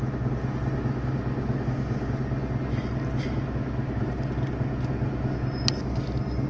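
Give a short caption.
Steady low electrical hum of room equipment.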